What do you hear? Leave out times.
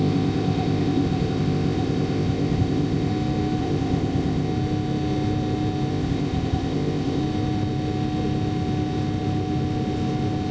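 Airliner's large high-bypass turbofan engine at climb thrust, heard inside the cabin from a seat beside it: a steady, loud drone with a constant low hum note and a fainter high whine over it.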